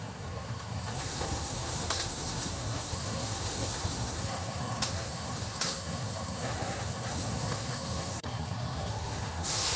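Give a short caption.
Vegetables and egg sizzling in a hot stainless steel wok while a metal spatula stirs and scrapes, with a few sharp clicks of the spatula on the wok.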